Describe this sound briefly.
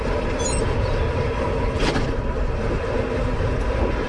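Steady riding noise from a moving bicycle: low rumble of tyres and wind on the microphone, with scattered rattling clicks and a faint steady hum.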